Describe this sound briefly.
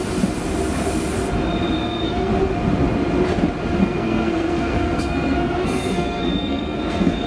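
Electric passenger trains moving slowly over station pointwork: a steady electric whine with the rumble of running gear, and a few brief high wheel squeals.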